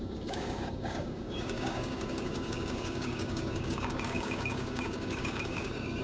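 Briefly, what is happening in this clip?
Ichigo Densha electric railcar's onboard machinery running with a steady, fast-pulsing mechanical hum.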